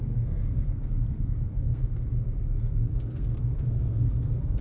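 Steady low rumble of a car driving at highway speed, engine and tyre road noise heard from inside the moving car.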